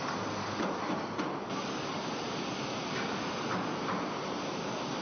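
Steady mechanical clatter of a car assembly line, a dense, even noise with a few faint clicks through it.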